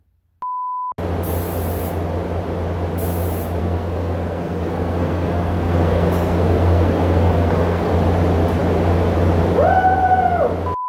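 A short one-pitch censor bleep, then a spray booth's ventilation running loud and steady with a low hum. Two short high hisses of air from a gravity-feed spray gun come early on. A second bleep follows near the end.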